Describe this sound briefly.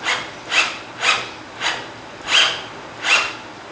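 Cordless drill driving a screw through the leg frame into the wooden tabletop.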